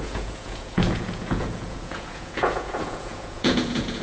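A few knocks and thumps as a person moves about a room and handles things: one about a second in, another a little past the middle, and the loudest near the end.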